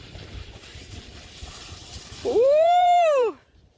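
A long, high 'whooo' of cheering voice lasting about a second, its pitch rising and then falling, coming after a low rustling noise of movement in the snow.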